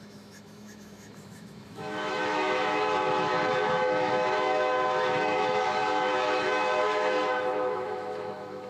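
Locomotive air horn of a GP35 diesel sounding one long chord, starting abruptly about one and a half seconds in and fading away near the end, from a train approaching out of sight.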